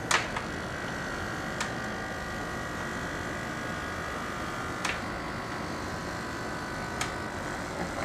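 Hobby servo motors of a robotic arm whining steadily as the arm reaches out and draws back, with a handful of sharp mechanical clicks scattered through.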